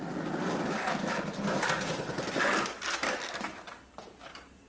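Skateboard rolling over a hard tiled floor, its wheels rumbling with repeated clacks and knocks, dying away about four seconds in as the board stops.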